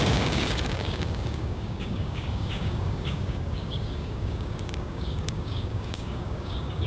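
A struck wooden match flaring into flame with a hiss about a second long, then burning with a few faint sharp ticks. Short high chirps sound in the background.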